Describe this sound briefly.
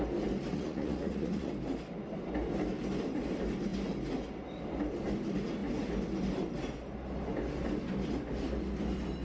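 Locomotive-hauled passenger train passing close by, its coach wheels running over the rails in a continuous loud rumble.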